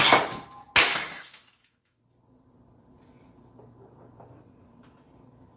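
Glass breaking: two loud crashes about a second apart, the second a sharp smash with ringing shards.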